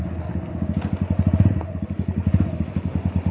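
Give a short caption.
Motorcycle engine running during a ride, heard from the rider's seat.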